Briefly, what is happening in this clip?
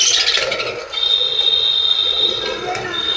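Budgerigars chirping, chattering and squawking at a seed dish, with wings flapping as birds fly in and land.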